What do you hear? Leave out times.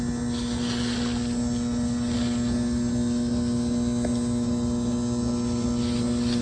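Steady electrical mains hum with a few even overtones, with a couple of small handling clicks.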